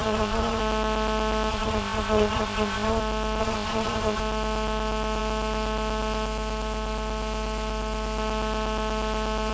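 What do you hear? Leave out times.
Steady electrical mains hum with a buzzy stack of higher humming tones above it, unchanging throughout.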